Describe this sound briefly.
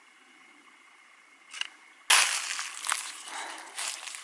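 Dry brush and leaf litter crackling and rustling, as from pushing through or stepping in dry undergrowth.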